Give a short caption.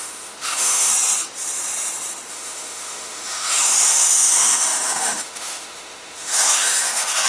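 Felt-tip marker drawn across a sheet of paper in a string of separate strokes.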